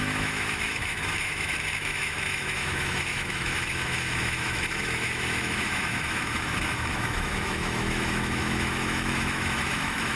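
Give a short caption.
Motorcycle engine heard from on board, its pitch rising under throttle and falling back several times along the ride, under a steady rush of wind.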